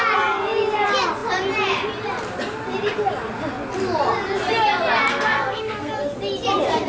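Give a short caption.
A crowd of children talking and calling out at once, many overlapping young voices.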